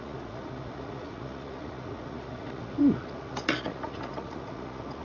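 A small Phillips screwdriver clicks and clinks as it is set down on a hard desk, a quick cluster of sharp clicks about three seconds in, over a steady low hum. A short murmur of a voice comes just before the clicks.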